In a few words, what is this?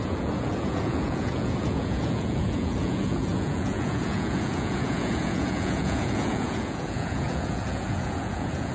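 surf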